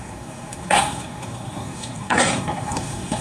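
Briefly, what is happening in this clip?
Spatulas knocking and scraping against a non-stick frying pan as potato chunks are turned and lifted out of shallow oil, over a light sizzle of frying.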